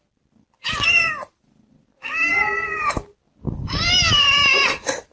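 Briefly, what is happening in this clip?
Kitten meowing over and over: about ten separate meows with silent gaps between them, two of them longer, drawn-out calls.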